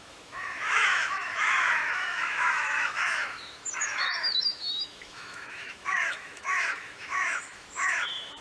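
Crows cawing: a dense run of overlapping harsh calls, then a steady series of single caws about every two-thirds of a second toward the end, with a small bird's high chirps in between.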